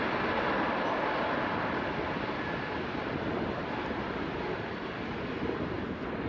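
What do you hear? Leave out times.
Twin-engine jet airliner's engines running with a steady rushing noise.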